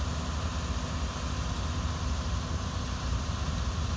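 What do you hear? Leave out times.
John Deere 4855 tractor's six-cylinder diesel engine running steadily, heard inside the cab, while it drives the grain cart's unloading auger.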